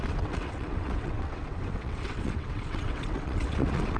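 Zero 10X electric scooter riding over a broken-up road: a steady rumble of tyres and wind on the microphone, with a few light knocks from the suspension. The knocks come from a spring with no damper and play in the pivot pin.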